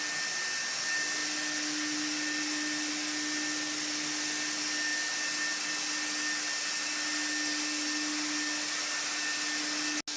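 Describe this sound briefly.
Handheld electric ULV cold fogger running steadily while spraying disinfectant mist: its blower motor gives a loud, even hiss with a steady hum and a thin whine.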